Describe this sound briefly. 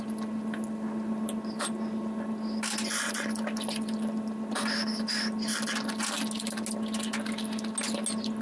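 Eating sounds from a bowl of ramen: scattered short slurps, chewing, and chopsticks and a metal spoon clicking and scraping against a ceramic bowl, over a steady low hum.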